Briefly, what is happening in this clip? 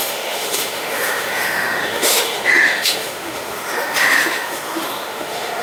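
Rice and lentil dal mashed and mixed by hand on a steel plate: short, irregular wet squelches, with a few sharp clicks of fingers against the plate.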